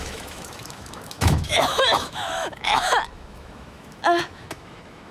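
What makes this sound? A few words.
spluttering girl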